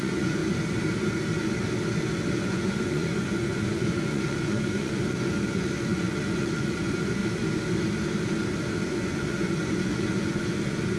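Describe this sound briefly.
Air blower forcing air into a charcoal-fired melting furnace: a steady rushing roar with a faint motor whine.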